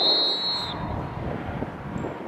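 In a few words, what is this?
wind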